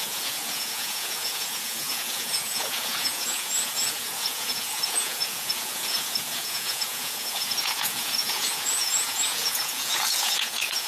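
Crested kingfisher calling with sharp, harsh notes: a couple about seven and a half seconds in, then a louder cluster near the end. Underneath runs a steady high-pitched pulsing, with a few faint, thin high chirps.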